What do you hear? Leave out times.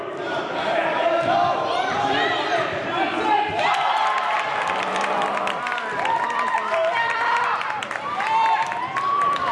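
A basketball bouncing on a hardwood gym floor as a player dribbles, with many overlapping voices of spectators and players talking and calling out.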